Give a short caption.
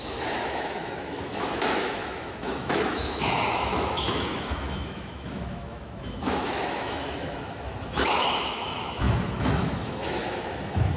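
Squash rally: the ball cracking off rackets and thudding against the court walls at an irregular pace, with short high squeaks from players' shoes on the wooden floor.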